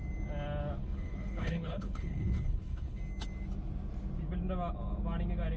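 Maruti Suzuki Alto 800's seat-belt warning chime, a steady high beep repeating about once a second, signalling an unfastened seat belt. A sharp click comes a little past halfway and the beeping stops just after. Low engine and road rumble runs underneath, heard inside the cabin.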